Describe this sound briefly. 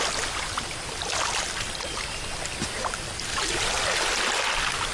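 Shallow, muddy river water splashing and sloshing as a person crawls through it: a handful of separate splashes.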